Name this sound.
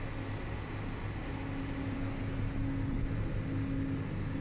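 tractor engine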